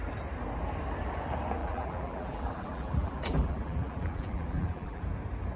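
Steady outdoor background noise, a low rumble with a faint hiss, with one light click about three seconds in.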